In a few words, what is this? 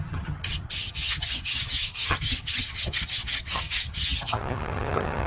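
paintbrush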